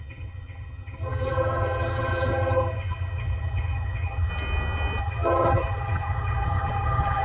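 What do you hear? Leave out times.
Canadian Pacific diesel freight locomotives approaching a grade crossing, sounding a multi-note air horn in the crossing pattern: two long blasts, a short one, and a final long blast that is the loudest. The low diesel rumble grows as the train nears.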